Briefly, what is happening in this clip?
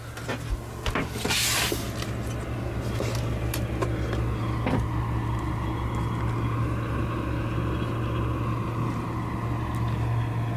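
A steady low mechanical hum, like an engine or generator running.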